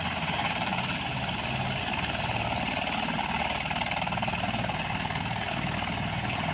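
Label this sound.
tiltrotor aircraft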